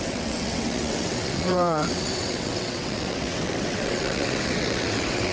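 Steady noise of busy city road traffic, growing slightly louder toward the end as a red double-decker bus comes alongside.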